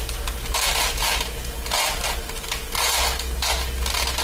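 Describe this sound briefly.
Plastic layers of a large Rubik's-style puzzle cube clicking and scraping as it is turned by hand, in irregular runs of quick turns with short pauses.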